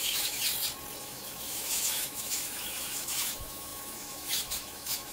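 Dremel rotary nail grinder filing a dog's nails, heard faintly: several short rasping bursts as the spinning bit touches the nail, over a faint high motor whine that comes and goes.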